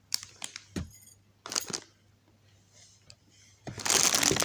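Cosmetics packaging being handled: scattered light clicks and taps, then loud crinkling and rustling from about three and a half seconds in.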